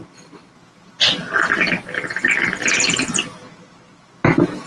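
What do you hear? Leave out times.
A person sipping red wine and slurping it, drawing air through the wine held in the mouth to aerate it as in wine tasting: three gurgling, fluttering slurps.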